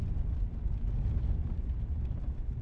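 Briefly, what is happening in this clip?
Car interior ambience: a steady low rumble heard from inside the cabin.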